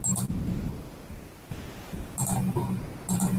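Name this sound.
computer mouse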